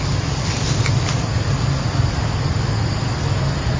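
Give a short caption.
Steady high-pitched insect chorus, like crickets or cicadas, over a constant low hum, with a few faint scattered clicks.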